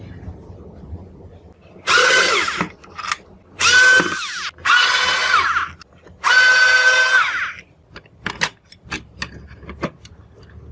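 Cordless electric screwdriver whining in four short bursts of about a second each, its pitch sliding up as it spins up and down as it stops, turning screws in a radio cassette recorder's cabinet. Near the end, a few sharp clicks of plastic parts being handled.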